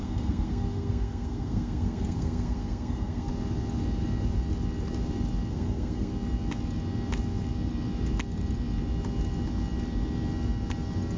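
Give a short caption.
Boeing 737-800's CFM56-7B turbofans at takeoff thrust, heard from inside the cabin during the takeoff roll: a steady engine whine over a heavy rumble of wheels and runway.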